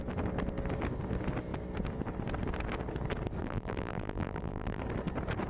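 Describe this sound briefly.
Motor of a small fishing boat running steadily at speed, with wind buffeting the microphone and water rushing past.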